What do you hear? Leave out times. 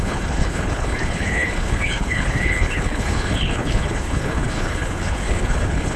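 A bird calling over a steady background hiss.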